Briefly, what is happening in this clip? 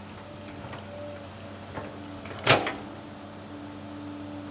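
Tracked hydraulic excavator's diesel engine running steadily under digging load.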